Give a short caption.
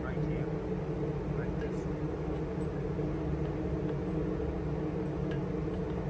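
Steady machinery hum from a ship's running machinery, with a few held low tones, heard while the emergency generator itself is still stopped.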